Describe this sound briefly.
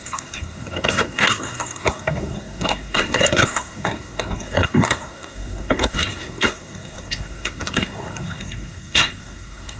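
Small plastic toy pieces being handled and fitted together: many quiet clicks and taps.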